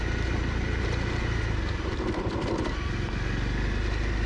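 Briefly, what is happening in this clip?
Honda CRF250L's single-cylinder four-stroke engine running as the motorcycle is ridden, its pitch rising and falling repeatedly with the throttle.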